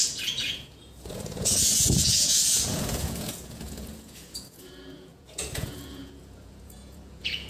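Budgerigars flapping their wings, loudest in a burst about one and a half seconds in, with a few short chirps.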